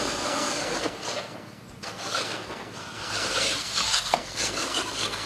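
Radio-controlled monster truck running and driving in a freestyle run: a rough, noisy drive sound with no steady pitch, easing off in the middle and picking up again, with a sharp knock about four seconds in.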